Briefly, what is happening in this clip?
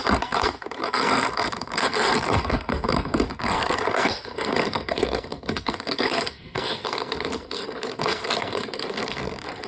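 Clear plastic blister packaging crinkling and crackling as it is handled and cut free from its cardboard backing card with a small knife.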